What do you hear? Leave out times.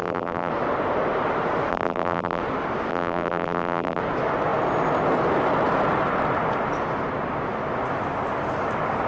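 Airbus A380-800 jet engines during the landing touchdown and rollout: a loud, steady rush of jet noise that swells and fades several times.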